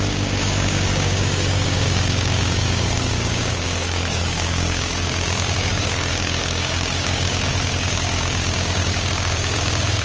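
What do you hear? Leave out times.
Tractor diesel engines running hard under load as two hitched tractors pull against each other in a tug-of-war.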